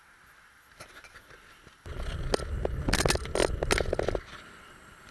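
Wind and road rattle on a bike-mounted camera during a road ride: a loud low rumble with crackling clicks that starts about two seconds in and stops about two seconds later, then a single sharp click near the end.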